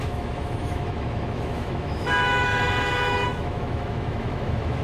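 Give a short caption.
A 2012 NABI 40-SFW transit bus's Cummins ISL9 diesel engine running steadily with road rumble, heard from aboard the bus.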